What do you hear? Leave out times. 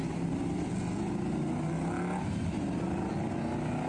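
Motorcycles riding past one after another in a procession, several engines running together, their pitch rising and falling as each bike goes by.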